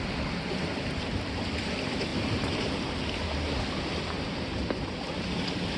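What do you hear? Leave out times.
Steady wash of sea and wind along a rock breakwater, with a faint low hum underneath.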